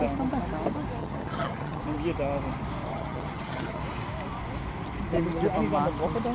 Dahlwitz-Hoppegarten, Hoppegarten, Deutschland - people cake weather park
On the final day of the land art / public objects exhibition of the "Endmoräne" artist group at the Lenné - Park in Hoppegarten, their combined voices make a phantastic surreal radiopiecelet, together with the natural sound environment of the park around us.